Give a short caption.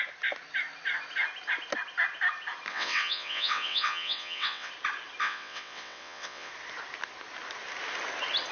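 Wild turkey gobbling.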